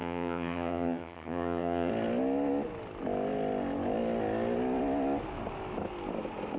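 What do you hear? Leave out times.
Dirt bike engine being ridden on rough trail.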